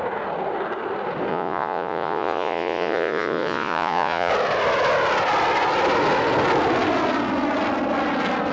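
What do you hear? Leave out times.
F-22 Raptor's two turbofan engines, loud and continuous, as the jet manoeuvres overhead.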